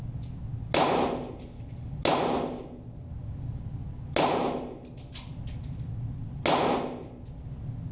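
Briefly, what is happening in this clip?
.22 Walther GSP target pistol shots, heard from down by the targets: ten sharp cracks, each with an echoing tail.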